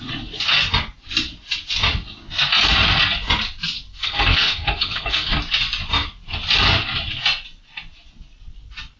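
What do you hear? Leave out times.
A dog chewing and mouthing a steel chain.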